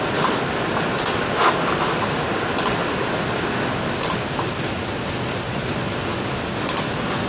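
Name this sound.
clicks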